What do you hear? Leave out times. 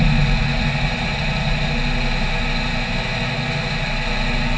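CNC milling machine's spindle and end mill cutting a wet aluminium plate on a 2D adaptive clearing pass: a steady machining whine made of several held tones, with a low rumble underneath that rises and falls slightly.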